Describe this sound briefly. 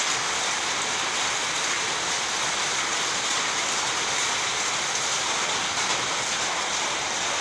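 Very heavy rain pouring down steadily, an even loud hiss with no break.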